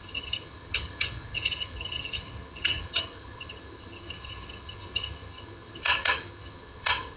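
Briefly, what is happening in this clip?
Octopus Simple Dimple pop hex fidget spinner being handled: irregular sharp clicks and pops as its dimples are pressed and the toy is turned over.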